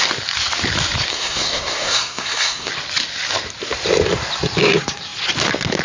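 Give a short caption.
Footsteps through grass with rustling handling noise.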